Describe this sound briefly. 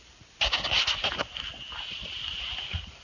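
Handling noise from an electric guitar and its hardshell case.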